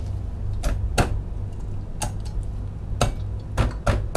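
Knife and cleaver blades tapping and clicking against a wooden cutting board while the backbone is cut out of a butterflied sea bass. The sharp ticks come irregularly, several of them, roughly a second or less apart.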